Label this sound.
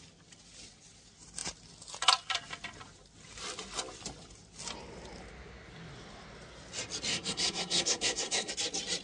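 hand saw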